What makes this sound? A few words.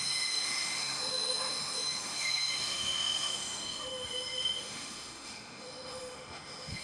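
train wheels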